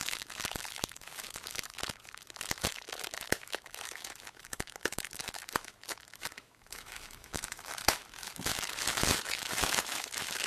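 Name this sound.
plastic bag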